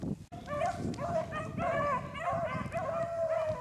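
A pack of beagles baying in long, drawn-out notes, several dogs overlapping, starting about half a second in: the hounds opening on a rabbit they have just jumped.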